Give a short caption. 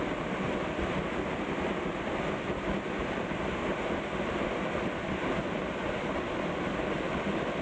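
Waterfall rushing: a loud, steady roar of falling water.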